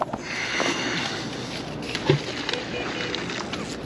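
A magnet-fishing rope hisses as it pays out on a cast, fading after about a second and a half. A few small clicks and a short knock follow.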